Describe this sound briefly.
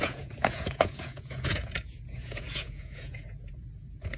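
Plastic DVD snap case being handled as its hinged inner disc tray is turned over: a run of clicks and scraping rustles.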